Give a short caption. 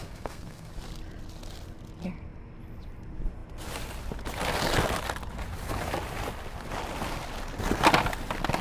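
Plastic bags and cellophane flower wrappers rustling and crinkling as hands dig through a dumpster.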